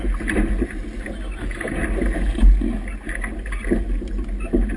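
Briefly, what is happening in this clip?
Wind buffeting the microphone and choppy water slapping against a small boat's hull, with a constant low rumble and irregular knocks and splashes.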